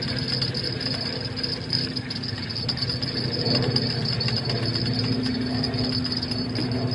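Insects chirring in a steady, high-pitched chorus.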